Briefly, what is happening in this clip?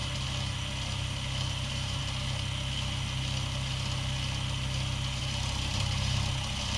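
Milling machine running.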